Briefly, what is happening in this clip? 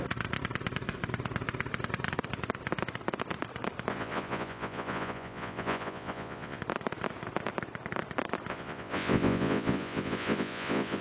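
Aerial firework display: a dense, rapid crackle of many small bangs and pops.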